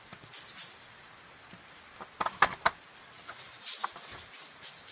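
Light clicks and taps of a laser-cut 3 mm MDF model car being handled and set down on the table: a quick cluster of three or four clicks a little over two seconds in, then a few single taps.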